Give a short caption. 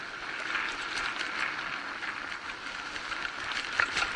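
Electric bike riding along a dirt forest track: steady tyre noise with frequent small rattles and knocks from the bike over the bumps.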